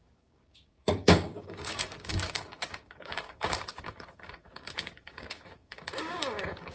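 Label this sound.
plastic bag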